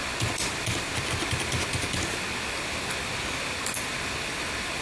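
Typing on a computer keyboard: a quick run of about a dozen keystrokes over roughly two seconds as a password is entered, followed by a short double click near four seconds in.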